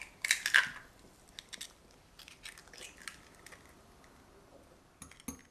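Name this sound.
whisk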